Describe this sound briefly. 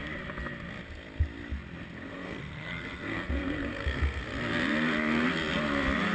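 Onboard sound of a motocross bike's engine being revved hard and backed off again and again through the gears while racing over a dirt track, with wind rush on the microphone and a few sharp thumps.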